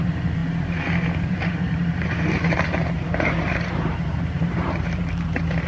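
Jeep Wrangler's engine running steadily at low revs while it crawls over a rock ledge, with scattered short crunches and scrapes from tires and the underbody on rock.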